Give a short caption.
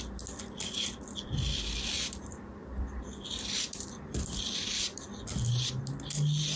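Small blade cutting through a molded block of packed kinetic sand: a run of faint, crisp grainy scrapes and crunches, one after another, with a few sharp clicks.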